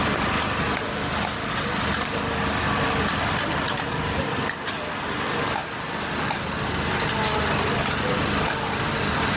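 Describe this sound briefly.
Long metal ladles and spatulas clanking and scraping against huge steel woks as fried rice and fried rice vermicelli are stir-fried, with many sharp knocks.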